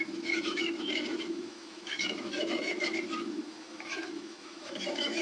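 Spatula stirring and scraping across the bottom of a pan of coconut-milk curry, in three short bouts, over a steady low hum.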